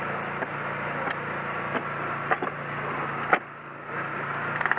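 An engine running steadily at one pitch, with sharp knocks and clicks every second or so; the loudest knock comes about three and a half seconds in, and a quick run of clicks follows near the end.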